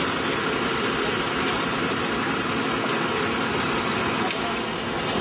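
An engine running steadily at idle, with a few faint clicks.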